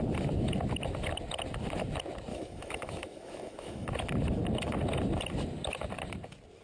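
Footsteps crunching through dry grass and leaves, with gear rattling in irregular clicks, over a low rumble of wind and handling on a body-worn camera's microphone as the wearer moves on foot.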